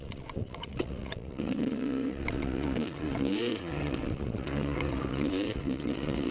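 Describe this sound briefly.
Dirt bike engine running while riding a rough dirt trail.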